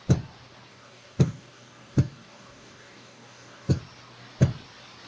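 Five dull knocks at uneven intervals, as a fidget spinner's finger pads are pressed back onto its bearing.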